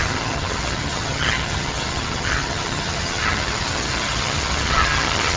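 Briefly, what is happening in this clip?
Steady rain falling on tree leaves, an even hiss.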